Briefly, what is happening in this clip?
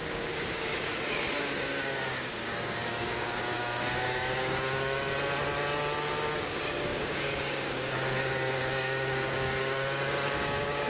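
A kid kart's small engine heard from on board at racing speed, its pitch climbing along the straights and dropping back into the corners several times, over steady wind and road noise.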